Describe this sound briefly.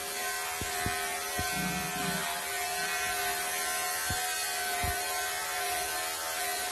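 Wahl electric pet clippers with a comb attachment running with a steady hum as they trim a cat's long bib fur, with a few soft ticks.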